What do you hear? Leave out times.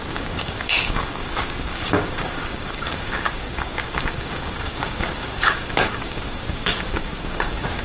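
Irregular clicks and knocks of hands and tools at a candy-making work table.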